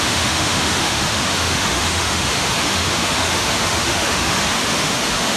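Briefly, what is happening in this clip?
Senrigataki waterfall rushing: a steady, even roar of falling water.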